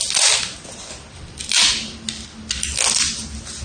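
Crisp crust of a freshly baked pinsa crackling three times as a slice is lifted and pulled apart by hand.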